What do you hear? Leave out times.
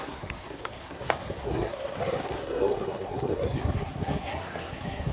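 Wind buffeting the microphone and small waves lapping at the rocks of a seawall, with a few faint clicks.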